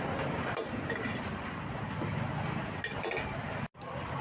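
Busy street-market background: a steady low rumble of traffic and people, with a few sharp clinks of utensils or glass, one about a second in and two close together near three seconds. The sound drops out for an instant near the end.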